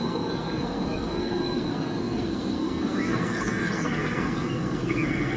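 Forest ambience: the steady rushing of a creek, with birds chirping in the second half. A thin, steady high tone fades out about halfway through.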